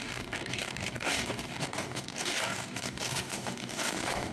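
Foil wrapper of a 2016 Panini Prestige football card pack being torn open and crinkled by hand, in several uneven crackling rustles.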